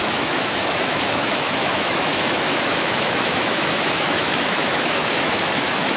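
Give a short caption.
Creek waterfall spilling over a low dam.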